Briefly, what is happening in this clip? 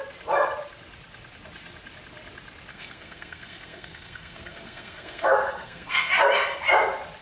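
A dog barking.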